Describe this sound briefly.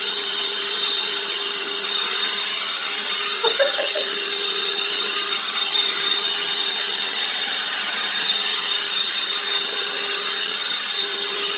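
Handheld cordless DustBuster vacuum running steadily with a constant motor whine and hiss as its nozzle is worked over a cat's fur.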